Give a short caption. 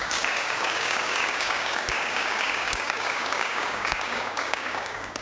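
Audience applauding.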